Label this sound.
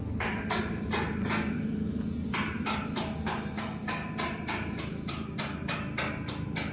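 hammer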